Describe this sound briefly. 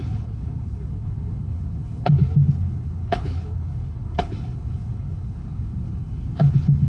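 Scattered sharp knocks and clicks, about a dozen, irregularly spaced and some in quick pairs, over a steady low background rumble.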